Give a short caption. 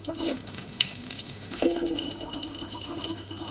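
A small metal bowl scraping and rattling on a wooden floor as a cat paws at it, in a string of short, irregular scrapes. After a cut, a thin stream of water trickles from a tap into a plastic bottle over a low steady hum.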